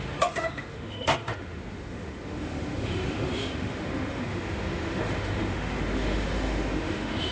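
Road traffic running past on a busy road: a steady rumble of motor vehicles, with two sharp knocks about half a second and a second in, and a heavier vehicle rumbling by near the end.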